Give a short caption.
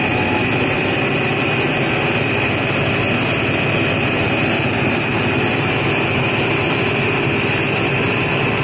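Husk and bran grinding mill running under load, driven by a small engine, as rice husk and bran are fed in to be ground into fine bran. A loud, steady mechanical drone with a constant high whine.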